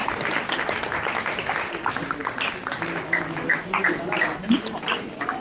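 Audience applauding, scattered claps at irregular intervals, with some people talking.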